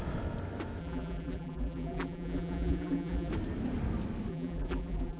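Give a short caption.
City street ambience: a steady rumble of road traffic.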